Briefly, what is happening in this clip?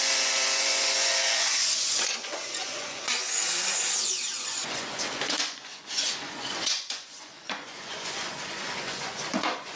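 Electric miter saw running and cutting a wooden board.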